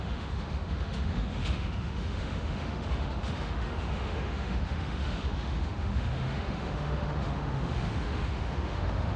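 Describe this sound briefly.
Freight train of boxcars rolling past: a steady rumble of wheels on rail with repeated clicks as the wheels cross rail joints.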